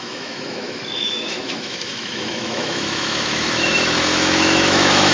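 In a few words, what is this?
vehicle engine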